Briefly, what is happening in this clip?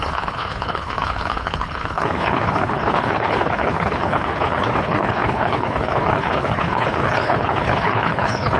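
Steady rain falling on a pond.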